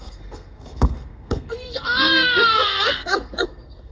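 A sharp, loud knock about a second in and a smaller knock half a second later, then a long, high-pitched cry from a girl that falls slightly in pitch, followed by a few short vocal sounds.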